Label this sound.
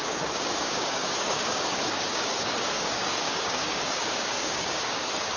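stream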